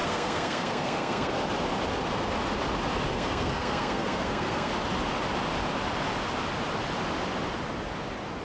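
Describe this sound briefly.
Ocean surf: waves breaking and washing in as a steady rush.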